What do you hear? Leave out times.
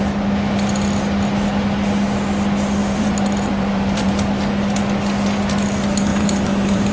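Aerosol spray paint can hissing in on-and-off bursts as paint is laid onto a freight car's steel side, over a steady low hum.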